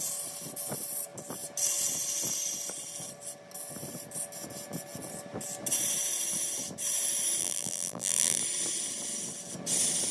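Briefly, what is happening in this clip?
Wood lathe running with a steady hum while a tool works the spinning wood, giving bouts of hissing and scraping.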